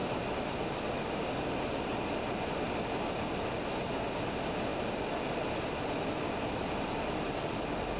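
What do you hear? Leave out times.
Steady noise inside a car waiting with its engine running, heard from the cabin.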